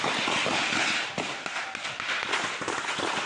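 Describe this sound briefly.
Dense crackle of rapid gunfire, many shots overlapping in a continuous stream with no break.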